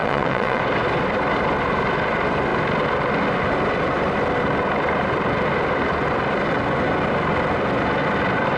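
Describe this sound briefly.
Airbus AS365 Dauphin twin-turbine helicopter hovering with a slung load on a long line, its rotors and turbines giving a steady, unbroken drone.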